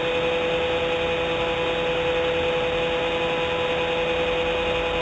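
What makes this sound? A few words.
camera motor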